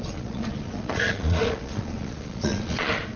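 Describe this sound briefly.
Wavy-edged crinkle-cut knife slicing peeled potatoes on a plastic cutting board.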